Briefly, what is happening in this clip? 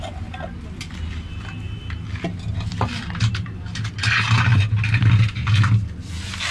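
An earthen clay dish of bird seed handled and scraped on a concrete floor as it is set down, with a few sharp clicks and rustling.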